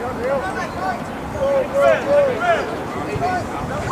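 Several distant voices talking and calling out in short shouts over a steady background murmur, with no words clear enough to make out.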